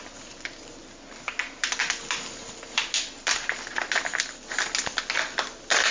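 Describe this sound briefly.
Plastic packaging of a sealed turkey roast crinkling and crackling as it is worked open by hand.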